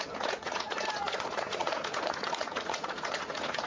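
Crowd clapping steadily, with a few voices mixed in.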